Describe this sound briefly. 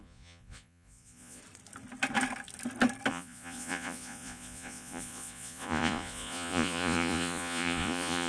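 Water gushing and splashing.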